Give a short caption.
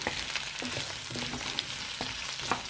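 Whole shrimp and garlic sizzling in hot oil in a nonstick wok, with a steady hiss, while a spatula stirs them, scraping and knocking against the pan.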